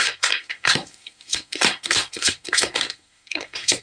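A deck of tarot cards being shuffled and handled by hand: a string of quick, crisp card flicks and slaps, about three or four a second.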